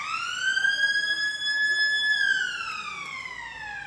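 A siren sounds one long wail. It rises quickly to a steady high pitch, holds for about two seconds, then slowly falls.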